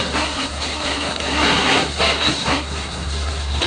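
Japanese pull saw crosscutting a hardwood board on a bench hook: a run of uneven rasping saw strokes, with a single sharp click near the end.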